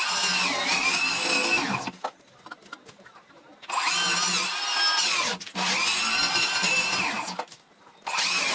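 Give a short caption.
Small handheld electric power tool shaping a block of foam.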